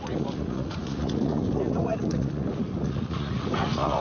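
Indistinct voices of people talking nearby, over footsteps on a wet dirt road.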